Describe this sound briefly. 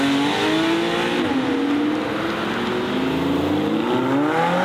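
BMW M4 CSL's twin-turbo straight-six with a loud custom exhaust, accelerating hard. The engine note climbs and drops again and again as it revs through the gears.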